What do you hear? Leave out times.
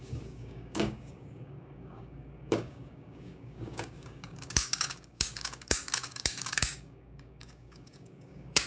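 Handling noises: scattered clicks and knocks.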